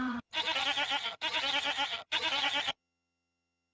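A falling pitched tone ends, then a pitched cry with a fast, even tremble sounds three times in quick succession, each under a second long. The sound cuts off abruptly to dead silence about three seconds in.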